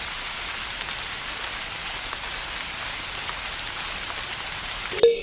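Water showering onto a miniature sand seedbed: a steady, rain-like patter of drops that stops shortly before the end.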